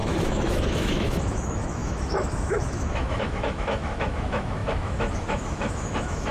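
Dog panting in quick, even breaths, about three to four a second, starting a couple of seconds in after a brief rush of hiss.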